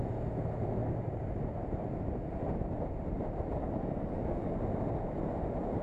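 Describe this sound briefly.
Motorcycle running at road speed in traffic, heard from a camera mounted on the bike: a low engine hum under a dense rush of wind on the microphone.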